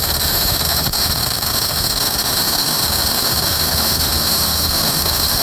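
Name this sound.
MIG welder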